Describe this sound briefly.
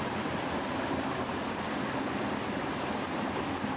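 Stream water rushing over rocks: a loud, steady rush with no breaks.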